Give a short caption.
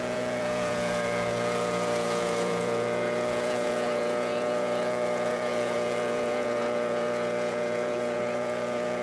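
A motorboat's engine running steadily at cruising speed, with the hiss of water rushing past the hull.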